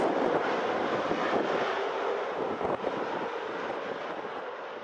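Jet engine roar of a Boeing 747-400 freighter touching down and rolling out, slowly fading near the end, with wind buffeting the microphone.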